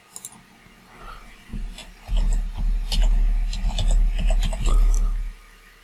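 Computer keyboard typing: a quick run of key clicks as an email address is typed, starting about one and a half seconds in and stopping shortly before the end.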